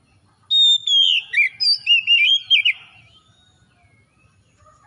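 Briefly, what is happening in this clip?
Oriental magpie-robin singing.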